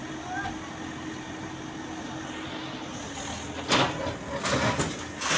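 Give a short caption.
Manitou TLB 844S backhoe loader running while its bucket smashes through a masonry wall.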